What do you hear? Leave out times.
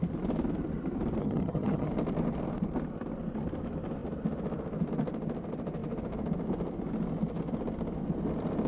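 Luge cart's wheels rolling fast down a paved track.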